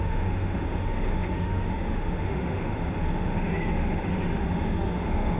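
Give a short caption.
Piston engine and propeller of a single-engine high-wing light aircraft droning steadily in flight, heard from inside the cabin.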